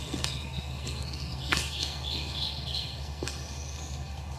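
A few footsteps through tall grass as a person walks away, with a songbird singing a phrase of quick repeated notes in the middle.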